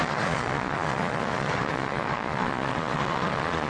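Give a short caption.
Added soundtrack of a steady rushing noise under low sustained drone tones that shift in pitch.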